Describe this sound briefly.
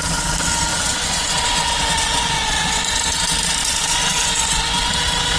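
A few light knocks and clicks of handling.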